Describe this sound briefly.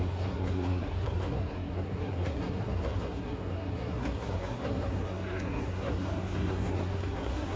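A passenger train of five 12-series coaches with an EF64 electric locomotive crossing a steel girder bridge: a deep rumble of wheels on the bridge with clickety-clack from the rail joints.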